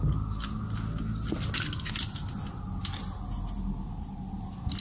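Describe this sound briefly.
Scattered light clicks and small metallic handling noises as the two screws holding the voltage regulator are undone on the back of a Bosch alternator, with a faint wavering tone underneath.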